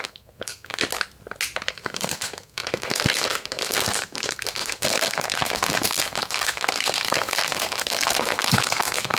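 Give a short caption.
Plastic film candy bags crinkled and squeezed by hands.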